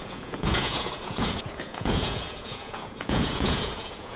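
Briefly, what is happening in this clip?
Gloved punches landing on a heavy punching bag.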